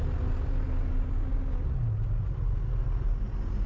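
Truck engine running with a steady low road rumble, heard from inside the cab while driving.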